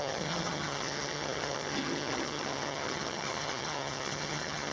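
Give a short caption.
Steady rushing noise of an indoor swimming pool hall, from the pool water and the building's air.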